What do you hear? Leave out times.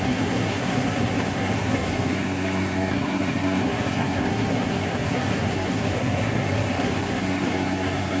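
A 24-valve Cummins 5.9-litre inline-six turbodiesel heard from inside the cab, cruising steadily at about 2,000 rpm while towing a trailer.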